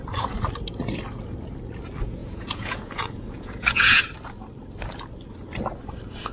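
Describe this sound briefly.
Close handling noise.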